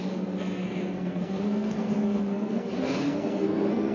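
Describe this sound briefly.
Renault MGDR 06.20.45 natural-gas engine and drivetrain of an Irisbus Agora L articulated bus heard from inside the cabin: its pitch climbs as the bus accelerates, holds.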